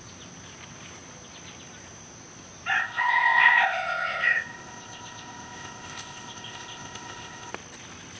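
A rooster crowing once, about two and a half seconds in: a short opening note, then a longer drawn-out note that falls in pitch at the end.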